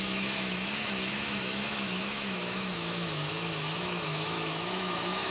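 Pro Stock pulling tractor's turbocharged diesel engine running flat out under the load of the sled. Its note rises and falls about twice a second under a steady high turbo whine.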